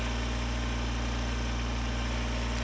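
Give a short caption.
Kubota BX23S compact tractor's three-cylinder diesel engine running steadily.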